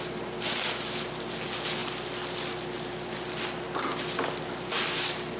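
Plastic bubble wrap rustling and crinkling in short bursts as it is handled and pulled off a small packed item, loudest about four and a half seconds in, over a steady hum.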